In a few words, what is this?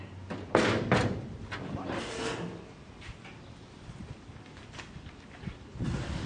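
metal clanking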